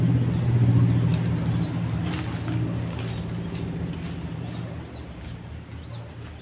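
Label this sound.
birds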